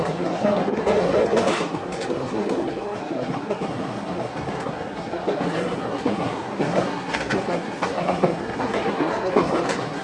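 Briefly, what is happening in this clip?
Chicago L rapid-transit car running at speed, heard from inside the motorman's cab: a steady rumble of the running train with irregular sharp clicks from the wheels over the rails.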